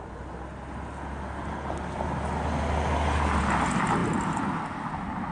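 A road vehicle passing close by: its engine and tyre noise swells to a peak about three and a half seconds in and then fades, with a low steady hum that cuts off just after the peak.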